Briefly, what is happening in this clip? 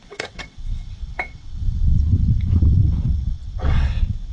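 Hand tools working on a coil spring compressor: a ratchet clicking in runs and metal parts clanking, with several louder scraping bursts, as the front coil spring is drawn in tighter.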